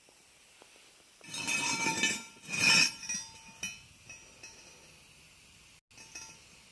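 Two short bouts of scraping and rubbing about one and a half and two and a half seconds in, then a few light metallic clicks: a hand handling a length of steel railroad rail.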